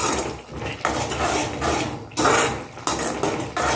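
Metal spoon stirring and scraping through wet tomato-onion gravy in an aluminium kadai, in strokes about once a second.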